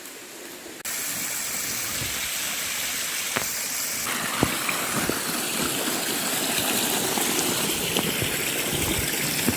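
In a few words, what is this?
stream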